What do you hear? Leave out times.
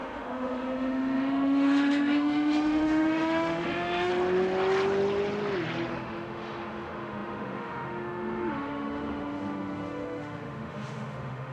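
Sports cars accelerating hard out of a corner on a race circuit, engine pitch climbing through the gears.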